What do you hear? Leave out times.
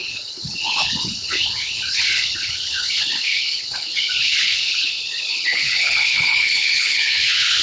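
1/8-scale electric RC buggies racing: the high whine of their electric motors and drivetrains over a steady hiss.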